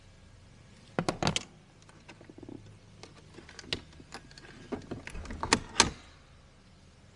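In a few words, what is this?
car door trim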